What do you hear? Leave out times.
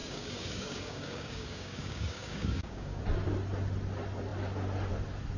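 Self-service car wash pressure lance spraying foam with a steady hiss over a low, even hum.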